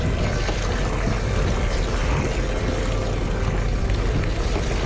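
Steady rush of wind and sea water along a fishing boat's hull, over a low steady rumble.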